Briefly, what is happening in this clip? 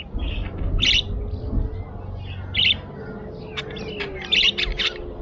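Budgerigar chirping: many short high chirps at irregular intervals, a number of them much louder than the rest.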